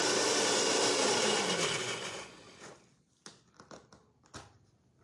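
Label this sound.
mixer grinder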